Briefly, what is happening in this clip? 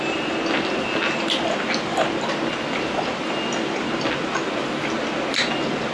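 Eating sounds: chewing and wet mouth smacks over blanched octopus, with a few sharp clicks.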